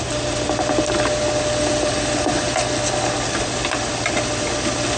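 Ground beef frying gently in a stainless steel pan: faint sizzling with scattered small pops and ticks.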